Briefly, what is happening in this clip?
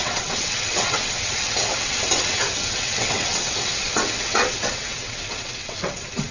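Food frying in a metal pot, a steady high sizzle, as it is stirred with a spatula.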